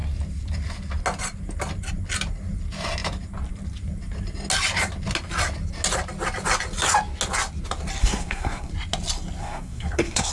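Metal spatula scraping and clinking against a metal pan as chicken filling is stirred, in quick irregular strokes that grow busier about halfway through, over a low steady hum.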